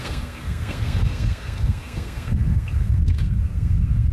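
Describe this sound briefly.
Wind buffeting the microphone in an uneven low rumble, over the faint steady hum of an idling vehicle engine.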